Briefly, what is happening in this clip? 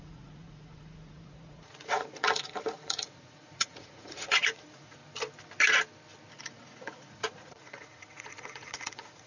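Metal parts of a 1957 Helo Leuchten steel task lamp clinking and rattling as it is taken apart by hand, with screws and fittings unscrewed and handled.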